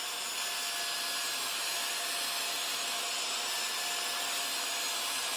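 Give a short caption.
Table saw running steadily at full speed while ripping a strip off a walnut board.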